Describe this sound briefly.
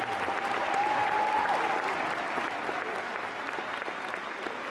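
Arena audience applauding steadily as an ice dance free dance ends, a dense sound of many hands clapping.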